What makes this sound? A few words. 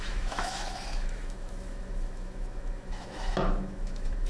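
frying food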